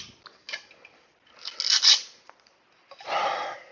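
A few brief scrapes and rattles of the cot's metal hinged leg frames being picked up off the floor and handled, the loudest about two seconds in.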